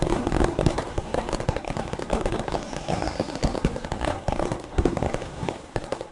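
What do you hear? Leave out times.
Fireworks display in a dense, unbroken barrage of many rapid bangs and crackles, like a finale.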